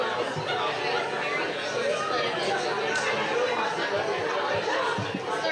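Audience chatter: many voices talking over one another at once, with no single voice standing out.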